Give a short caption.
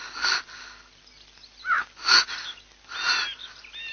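Birds chirping and calling in short, scattered bursts, with several different calls and some short sliding whistles.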